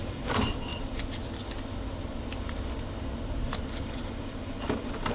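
Bicycle playing cards handled on a tabletop: a sharp tap about half a second in, then a few faint scattered clicks.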